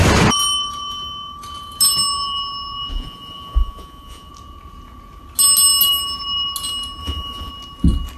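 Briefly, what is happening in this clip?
A metal desk service bell being struck by a cat's paw: a bright ding rung over and over in small bouts of quick taps, each ring dying away slowly.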